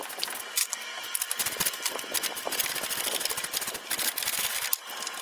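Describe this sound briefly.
Hand socket ratchet clicking in uneven runs as the bolts holding a truck's crossbar are backed out.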